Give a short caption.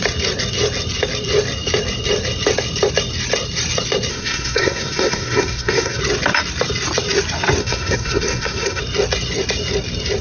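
Wooden spoon stirring roasting coffee beans in a round-bottomed cast iron pot: a steady rattling scrape of beans against the iron, broken by a few sharp knocks.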